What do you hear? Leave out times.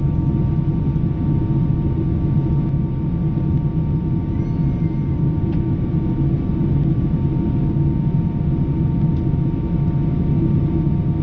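Steady cabin noise in a Boeing 777-200 in flight: the drone of the jet engines and rushing airflow, with a few faint steady tones held above the low rumble.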